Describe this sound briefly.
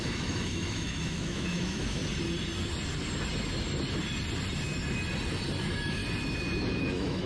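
Loaded coal hopper cars rolling slowly past on the rails: a steady rumble of steel wheels on track with a high-pitched squeal from the wheels.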